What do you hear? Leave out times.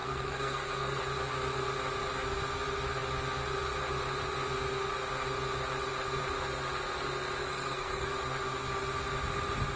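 Small multirotor drone's electric motors and propellers whining steadily while it hovers, the pitch wavering slightly, over a rough low rumble of wind on the microphone.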